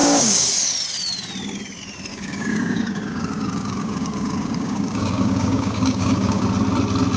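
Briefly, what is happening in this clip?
No-prep drag race cars' engines revving hard and running at full throttle, the pitch climbing and falling as they rev.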